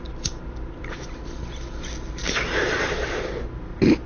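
A single faint click, then about a second of breathy hiss later on: a cigarette being lit with a lighter and smoke drawn in.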